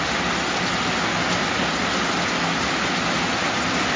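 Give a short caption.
Heavy rain pouring steadily on trees, lawn and a porch roof, an even hiss.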